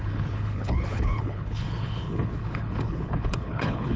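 Newly installed electric trolling motor running at the bow with a steady low hum, just rewired after its prop had been turning backwards. A brief whine comes about a second in, and the sound grows louder near the end.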